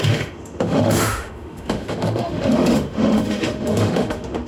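Hot Wheels toy monster trucks pushed and rolled along a wooden tabletop: the rumble of their wheels on wood comes in several short pushes, with light knocks as the trucks bump and are set down.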